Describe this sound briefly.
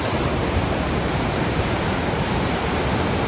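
Ocean surf breaking and washing onto a beach: a steady, unbroken rush of waves.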